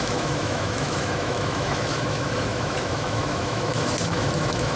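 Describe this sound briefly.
Pot of broth boiling on a gas stove, a steady bubbling hiss, with soft rustling and a few light clicks as bok choy and cabbage leaves are pushed into the pot.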